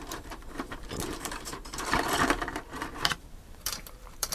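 Plastic model-kit parts and small tools handled on a workbench: a run of light clicks, taps and rattles, with a short rustle about two seconds in.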